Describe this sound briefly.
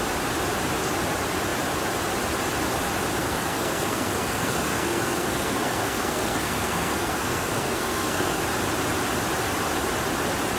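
Torrential rain pouring down, a dense, steady rush with no let-up and no distinct drops or thunder.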